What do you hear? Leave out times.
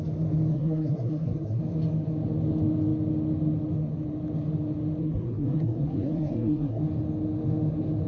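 Car tyres rolling over an open steel grid bridge deck, heard from inside the car: a steady low hum with higher overtones over a rumble.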